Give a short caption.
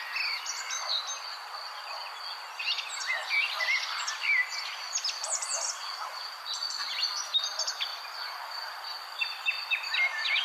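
Birds chirping in quick, scattered calls over a steady high-pitched insect-like tone and a soft hiss.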